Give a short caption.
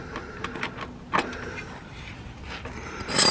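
Irregular metallic clicks and clinks of a spanner and loose nut and bolt being worked on a motorcycle's lower rear shock mount, as the fastener is undone.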